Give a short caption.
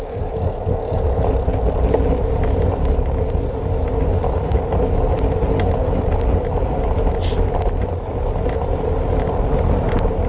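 Steady riding noise from a moving bicycle: tyres rumbling on a paved trail, with wind buffeting the handlebar-mounted camera's microphone.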